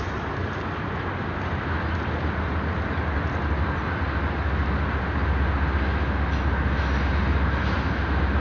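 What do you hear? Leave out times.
GE C40-8W diesel freight locomotives running as they approach, a steady low engine rumble that grows louder.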